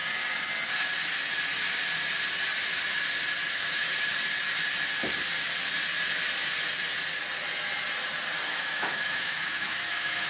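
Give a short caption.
Vertical band sawmill running and sawing lengthwise through a timber log: a steady, high hiss.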